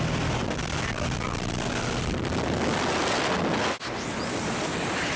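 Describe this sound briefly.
Small jump plane's engine and propeller droning, with loud wind rushing through the open door onto the microphone. In the later part the steady engine tone fades out under a louder rush of wind, and there are two brief breaks in the sound.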